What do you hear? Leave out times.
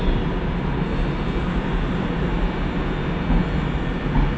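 Avanti West Coast Class 390 Pendolino electric train running into the platform with a steady low rumble.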